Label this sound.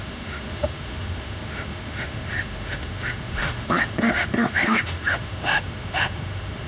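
duck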